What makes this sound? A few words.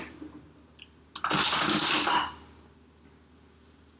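kitchen utensils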